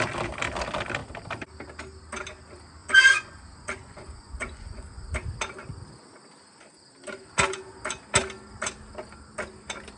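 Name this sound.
dolly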